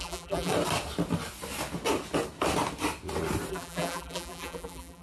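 Cardboard shipping box being opened: a knife scraping and slitting through strong packing tape, with the cardboard flaps rubbing and rustling in irregular scratches and scrapes.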